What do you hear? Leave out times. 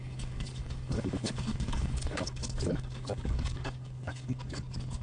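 Fingers rubbing and scraping old adhesive residue off a 3D printer's heated glass bed, giving irregular squeaks, taps and clicks over a steady low hum.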